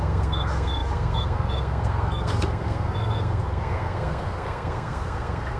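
Bauer NE Bluetooth RV door lock keypad giving a short high beep for each of five key presses, then a click and two quick beeps a little after three seconds in: the signal of an accepted code. A loud, steady low rumble runs under it all.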